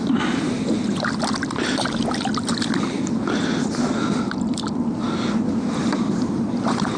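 Small splashes and water sloshing as perch and zander move about in a landing net held in the water beside a kayak, with irregular clicks and rustles from hands handling the fish in the mesh.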